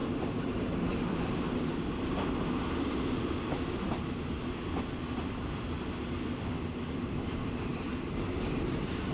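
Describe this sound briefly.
Passenger train running steadily on the rails with a continuous rumble.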